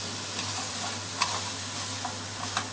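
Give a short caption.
Pork slices and sliced onion sizzling steadily in a nonstick frying pan while being stir-fried, with cooking chopsticks clicking and tapping against the pan at irregular intervals.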